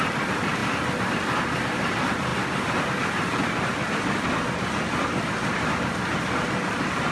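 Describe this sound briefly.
Gold-ore stamper battery and processing machinery running: a loud, steady, dense clatter and rumble with no clear beat.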